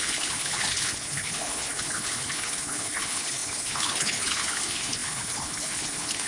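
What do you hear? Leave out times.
Kitchen tap running into a stainless-steel sink, the stream splashing over a boiled corn cob held under it and onto a plate beneath.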